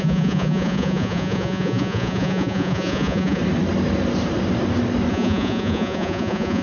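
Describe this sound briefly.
Steady low mechanical hum of a commercial kitchen's ventilation and equipment.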